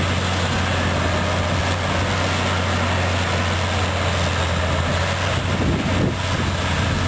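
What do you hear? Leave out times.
Case tractor engines running steadily under load while pulling a trailed Grimme potato harvester.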